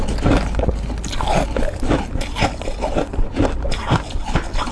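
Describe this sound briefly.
Close-miked crunching and biting of ice, a rapid crackle of many small crunches that goes on without a break, with a metal spoon scraping through shaved ice in a glass bowl.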